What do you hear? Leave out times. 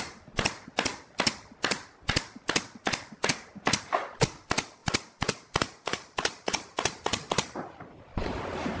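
Pneumatic nail gun driving nails into a plywood subwoofer cabinet panel.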